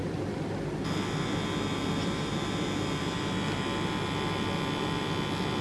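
Permanent make-up pen machine running with a steady high-pitched buzz, switching on about a second in as it needles pigment into the lash line for an eyeliner.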